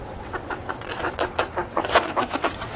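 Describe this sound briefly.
Buff Orpington hens clucking.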